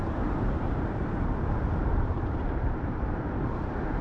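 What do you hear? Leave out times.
Steady road traffic noise with a deep low rumble from a moving vehicle's ride along the road.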